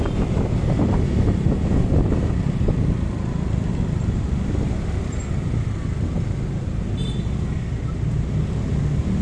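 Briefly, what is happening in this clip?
Motorcycle engine running while riding in city traffic, with wind buffeting the microphone and surrounding road noise.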